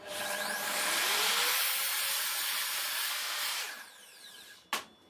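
Sliding mitre saw with an Evolution wood-cutting blade spinning up and cutting through a pallet board, then winding down about four seconds in. A single sharp knock follows near the end.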